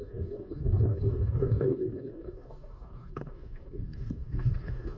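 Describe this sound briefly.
Underwater water noise picked up by an action camera in its waterproof housing.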